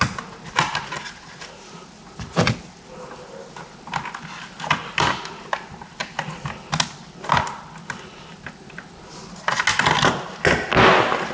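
Plastic housing and wire connectors of a CPAP machine being handled and fitted back together: scattered light clicks and knocks, with a busier, louder run of them a little past nine and a half seconds in.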